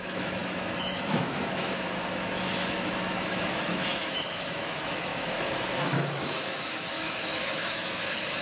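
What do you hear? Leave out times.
Bench drill press running and drilling holes in small aluminium knob blanks, a steady machine noise with motor hum, with short knocks of metal parts being handled and set in the jig.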